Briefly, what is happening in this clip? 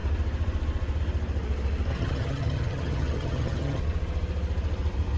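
Honda PCX125 scooter's single-cylinder four-stroke engine idling steadily.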